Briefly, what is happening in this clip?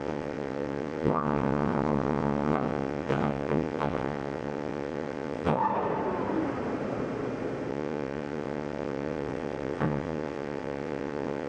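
Sharp 1660C gap-bed engine lathe running with a steady hum from its geared head. Over it come about eight sharp metallic knocks, a few in quick succession, as its controls are shifted.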